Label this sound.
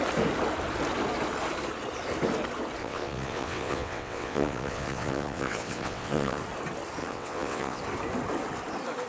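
rowing oar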